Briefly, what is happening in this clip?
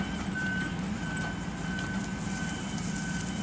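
Volvo L90 wheel loader's diesel engine running as asphalt spills from its tipped bucket.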